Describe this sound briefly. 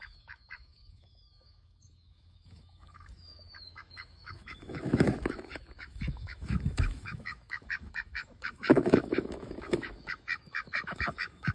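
Domestic ducks quacking in repeated short calls as they forage.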